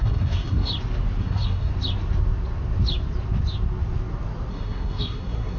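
A small bird calling: short, high chirps, each falling in pitch, repeated irregularly about once a second, over a steady low rumble.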